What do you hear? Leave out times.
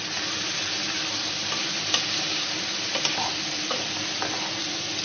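Green beans and sliced potatoes sizzling in oil in a kadhai, a steady frying hiss.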